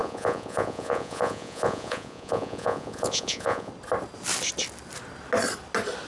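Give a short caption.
Kitchen knife chopping raw potatoes on a cutting board in steady strokes.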